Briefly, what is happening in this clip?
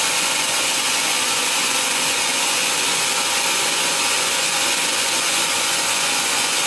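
Sawmill band saw blade cutting lengthwise through a teak log: a steady sawing hiss with a faint whine.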